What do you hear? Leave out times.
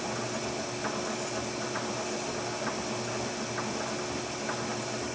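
Oliver Model 600 drill grinder running: the spindle motor and grinding wheel hum and hiss steadily as the automatic infeed grinds the point of a drill turning in the chuck.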